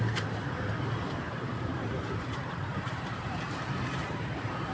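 Steady street background noise with a low hum, like passing road traffic, broken by a few faint clicks.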